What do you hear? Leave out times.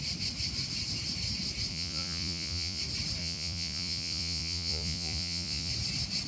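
A steady, dense chorus of insects: a high, continuous buzz that holds without a break. Underneath it is a low rumble of wind on the microphone.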